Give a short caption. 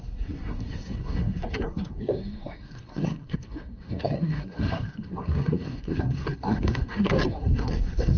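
Filleting knife slicing and scraping through a fish on a plastic cutting board: a run of irregular short wet cuts and scrapes over a steady low rumble.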